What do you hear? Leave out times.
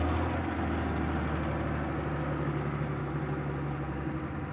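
The six-cylinder 6.8-litre diesel of a John Deere 6210R tractor runs steadily under load while pulling a five-furrow reversible plough through the soil.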